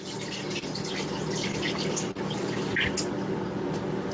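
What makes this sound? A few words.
frying pan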